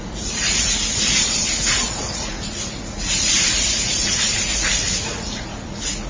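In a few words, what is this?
hiss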